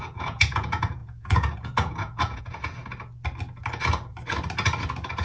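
Faucet connector for a portable washing machine being screwed by hand onto a bathroom sink spout: its threads scrape and rasp in quick irregular strokes with small clicks.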